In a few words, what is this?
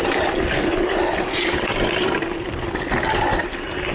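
electric bike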